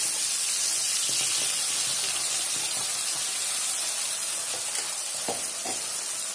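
Wet ground onion-tomato paste sizzling hard in hot oil in an aluminium kadai just after being poured in, a loud steady hiss that eases slightly over the seconds.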